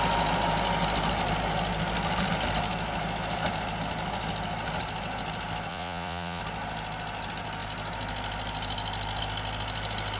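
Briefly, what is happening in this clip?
TAFE Gajraj tractor's diesel engine running steadily under load as it pulls a rotary tiller through dry soil, with the churn of the tiller blades.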